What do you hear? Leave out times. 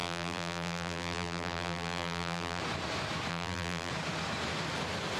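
Loaded auto-rack freight cars rolling past on steel rail: a steady, unbroken rumble of wheels on track.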